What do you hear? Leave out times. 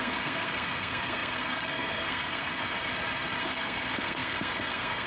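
Propane torch burning with a steady hiss.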